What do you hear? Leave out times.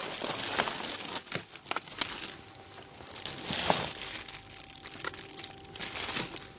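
Paper bags and plastic food packaging rustling and crinkling as discarded groceries are rummaged through and shifted around in a dumpster, in irregular bursts.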